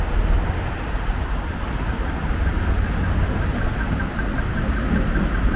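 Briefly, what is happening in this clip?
Street traffic at a busy intersection: cars and trams running past, with a steady low rumble.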